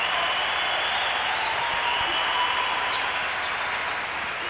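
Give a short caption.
Audience applauding and cheering, with a few whistles, slowly dying down.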